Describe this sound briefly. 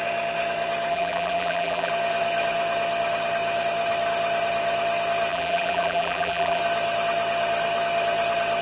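Small motor-driven oil suction pump running continuously with a steady whine as it draws oil up the dipstick tube, pulling air rather than an even flow of oil.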